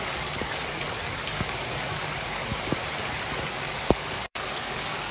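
Heavy rain pouring onto a wet street: a steady hiss with scattered drop taps. One sharp tap comes about three and a half seconds in, then the sound cuts out for an instant.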